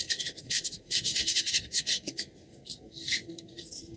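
Ink-loaded brush stroking and dabbing on paper: a quick run of short, dry rustling strokes for the first two and a half seconds, then a couple of sparser ones.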